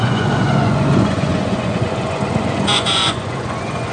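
Road traffic of motorcycles and cars, heard from within the moving traffic: a steady low engine and road rumble. About three seconds in, a brief high-pitched sound comes twice in quick succession.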